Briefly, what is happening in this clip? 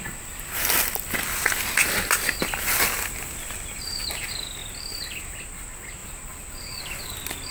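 A hand rustles and presses potting mix in plastic polybags.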